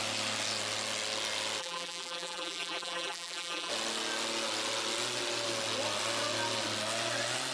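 Farmall 460 pulling tractor's engine running steadily under load as it drags a weight-transfer sled, its pitch rising near the end.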